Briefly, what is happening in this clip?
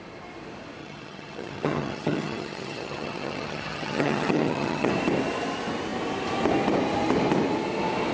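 Seibu 40000-series electric train pulling away from the platform, its motor whine rising in pitch as it picks up speed.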